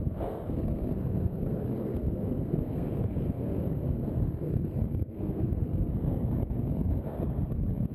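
Wind buffeting a GoPro's microphone during a fast bike descent: a loud, steady rumble with no engine note in it.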